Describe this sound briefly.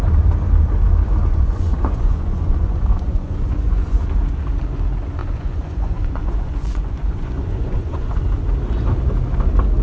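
Car cabin road noise while driving on a gravel road.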